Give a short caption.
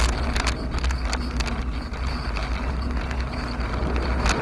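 Wind buffeting the microphone of a handlebar-mounted camera on a moving road bike, with frequent clicks and rattles from the road surface.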